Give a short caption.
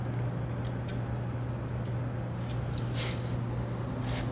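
Steady low background hum.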